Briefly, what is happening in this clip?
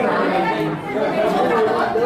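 Several voices talking over one another: students' chatter filling a classroom.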